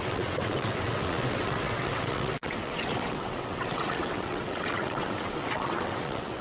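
Steady rush of stream water, broken by a brief dropout a little under two and a half seconds in, then a few short sharp sounds in the second half.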